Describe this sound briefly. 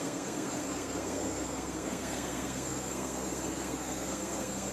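Steady drone of a fishing boat's engine machinery running at sea, with a thin high whine over it.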